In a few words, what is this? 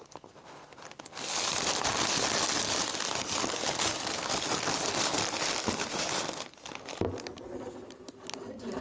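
plastic bag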